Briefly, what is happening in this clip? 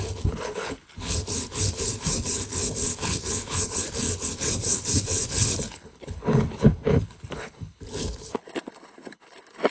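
Liquid splashing and sloshing in a tub around a rusty forged hammer head, with some handling knocks.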